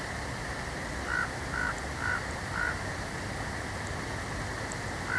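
Steady wind noise of a snowstorm on the nest camera's microphone, with a series of short bird notes, about two a second, starting about a second in, pausing, then starting again near the end.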